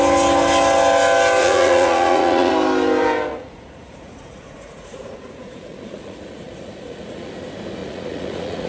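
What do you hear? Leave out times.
Diesel freight locomotives approaching with a low engine rumble.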